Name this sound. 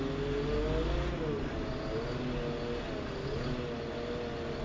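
truck engine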